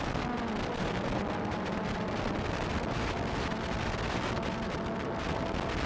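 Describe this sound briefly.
FPV quadcopter's motors and propellers running in flight, heard through the onboard microphone as a steady rush of wind and hiss with faint whining pitches that drift up and down with the throttle.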